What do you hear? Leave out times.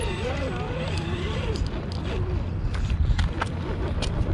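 1/10-scale RC rock crawler's brushed electric motor and geartrain whining, the pitch rising and falling with the throttle as it crawls up rock. A low rumble of wind on the microphone runs underneath.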